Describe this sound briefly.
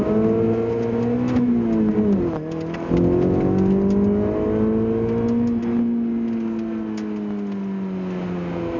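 Citroën Saxo VTS's 1.6-litre 16-valve four-cylinder engine heard from inside the cabin under hard acceleration.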